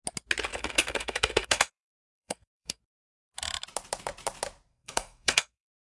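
Computer keyboard typing in three quick bursts of keystrokes, with two single key taps between them.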